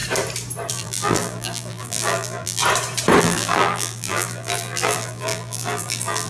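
A small dog whining and giving short barks, with one sharper sound about three seconds in, over a steady low hum.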